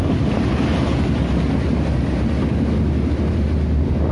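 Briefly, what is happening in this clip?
Boat engine running with a steady low drone while wake and waves rush and splash along the hull, with wind buffeting the microphone and a few brief louder surges of spray.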